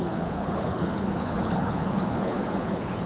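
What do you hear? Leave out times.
LNER A4 Pacific steam locomotive No. 4464 Bittern approaching at speed with its train, a steady rumble with a low hum.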